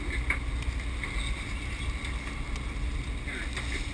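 Sportfishing boat's engines running steadily under way, a low rumble with the wake churning behind the boat.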